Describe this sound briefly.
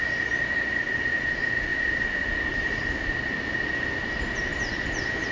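Forest ambience: a steady, high-pitched insect drone over a fainter high hiss.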